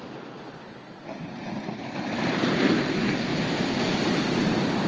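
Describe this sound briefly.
Ocean surf on a sandy beach.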